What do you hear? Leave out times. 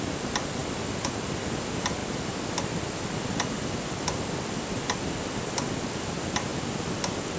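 Siemens & Halske pendulum master clock movement ticking steadily.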